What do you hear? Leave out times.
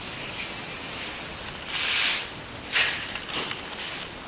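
A few brief scraping, rustling noises over a quiet background.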